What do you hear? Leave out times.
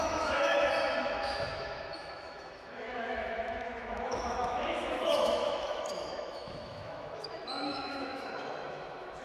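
Futsal ball being kicked and bouncing on a hard indoor court, with players' shouts, all echoing in a large sports hall.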